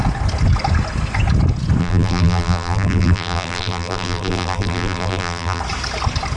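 Pond water trickling and splashing steadily, with scattered small splashes and irregular low rumbles.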